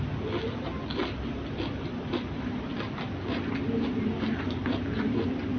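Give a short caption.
Close-up eating sounds.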